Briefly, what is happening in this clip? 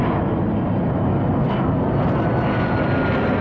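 F-35A Lightning II's single Pratt & Whitney F135 jet engine running as the jet lands and rolls out.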